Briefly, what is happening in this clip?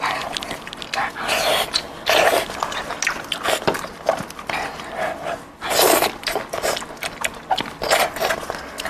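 Close-miked eating of a roasted lamb head.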